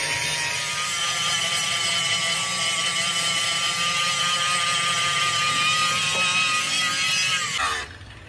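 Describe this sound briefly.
Handheld angle grinder grinding the weld seams down on a thick steel rim plate, its motor pitch wavering as it is pressed into the metal.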